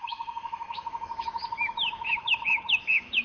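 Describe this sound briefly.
Songbirds singing.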